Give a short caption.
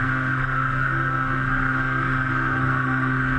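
Model airplane in flight.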